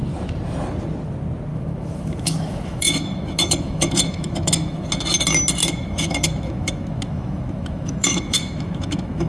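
Steel spanner wrenches clinking and scraping against a CNC router's collet nut and tool holder as the nut is tightened down on the cutter: scattered sharp metallic clicks, thickest through the middle, with two loud ones close together later on, over a steady low hum.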